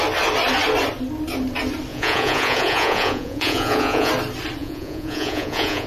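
Metal spoon scraping and stirring through thick gravy in a metal frying pan, in stop-start strokes, with a sharp clink of spoon on pan about three and a half seconds in.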